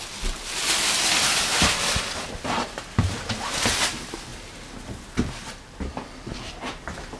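Footsteps and knocks while walking through a doorway in an empty mobile home, with a loud rushing scrape about half a second in and a shorter one about three and a half seconds in.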